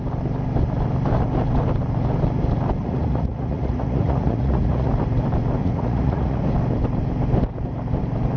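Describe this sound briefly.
A 2005 Suzuki Boulevard C50's 805 cc V-twin engine running steadily while riding at cruising speed. Heavy wind noise buffets the microphone of the helmet-mounted action camera in its open-backed housing.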